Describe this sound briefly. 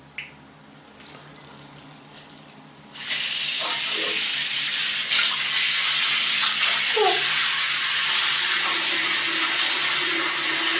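Bathroom washbasin tap running a thin stream into the sink.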